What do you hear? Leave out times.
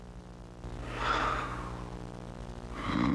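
A person snoring: two loud snores with a softer breath in between.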